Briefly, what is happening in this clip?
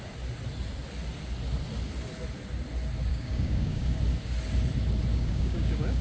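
Steady low rumble of a tour boat under way, with wind buffeting the microphone and water rushing past the hull.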